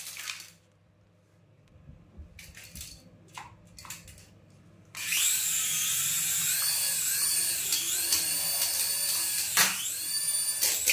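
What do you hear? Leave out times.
Small toy RC helicopter's electric rotor motors whining high-pitched, the pitch rising and falling in repeated arches as the throttle changes, with a few sharp knocks.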